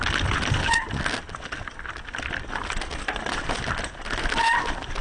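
Mountain bike clattering down a rough, stony trail: a fast, irregular run of knocks and rattles as the tyres and frame hit the rocks, with short squeals about half a second in and again near the end.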